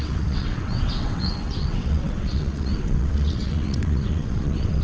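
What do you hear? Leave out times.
Small birds chirping over and over in short, quick notes above a steady low rumble of outdoor background noise.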